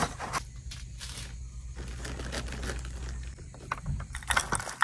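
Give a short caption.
Irregular rustling and crinkling from something being handled, coming in several separate spells.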